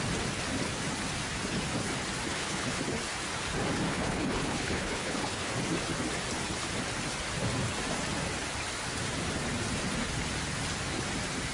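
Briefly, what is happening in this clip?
Heavy rain falling steadily on a sheet-metal roof.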